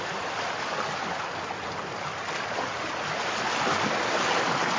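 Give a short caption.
Ocean surf breaking and washing onto a beach.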